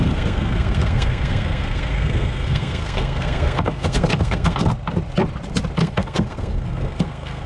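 Freshly landed trevally flapping on a boat deck: a quick run of about ten sharp slaps and knocks over roughly three seconds, after a stretch of steady low boat-engine and water noise as the fish is hauled aboard.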